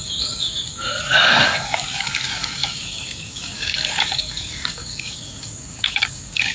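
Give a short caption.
Small clicks and rustles of hands handling bamboo sticks and twigs while setting a ground snare, over a steady high insect buzz.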